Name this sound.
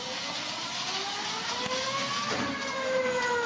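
forklift motor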